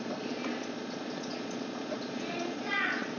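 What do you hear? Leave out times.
Aquarium pump running with a steady hum and trickling water.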